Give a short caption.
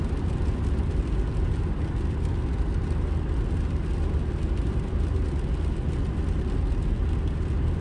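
Steady low rumble of a car's engine and tyres heard from inside the cabin while driving at motorway speed on a wet road.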